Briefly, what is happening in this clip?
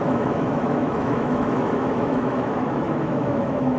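A vehicle's engine running under a steady rumble.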